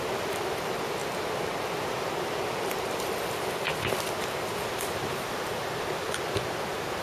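Footsteps on dry leaf litter beside old rail track: two sharp crunching steps about three and a half seconds in and a few lighter ticks after, over a steady outdoor hiss.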